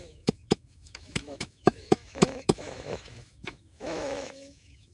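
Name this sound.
sickle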